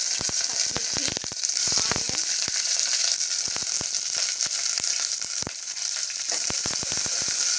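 Curry leaves, sliced onions and green chillies frying in hot oil in a steel pot: a steady sizzle with many sharp crackles and pops. A ladle stirs them near the end.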